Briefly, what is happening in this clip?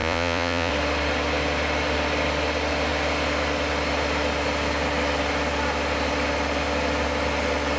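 An engine on the fire-truck pumpkin cannon rig running at a steady speed, a constant low hum with a few held tones.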